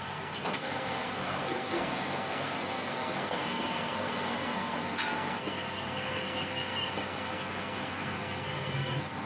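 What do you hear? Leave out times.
Busy Chinese restaurant kitchen: a steady roar from the wok range and extractor hood, carrying several steady hums, with scattered sharp clanks of metal utensils.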